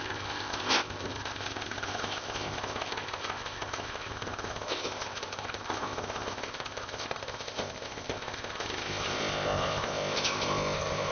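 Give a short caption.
John Deere 5050E tractor's diesel engine running under load while its front-mounted blade scrapes soil, its pitch drifting up and down.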